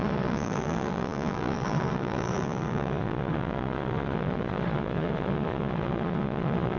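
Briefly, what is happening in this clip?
Steady background hiss.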